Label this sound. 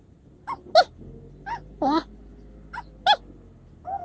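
cat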